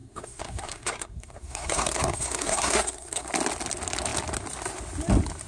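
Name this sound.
plastic bag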